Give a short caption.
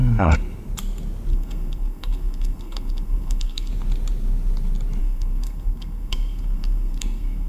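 Scattered small metal clicks and taps as a hex-bit screwdriver turns a bolt into a steel projector mounting bracket.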